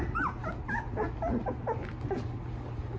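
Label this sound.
puppy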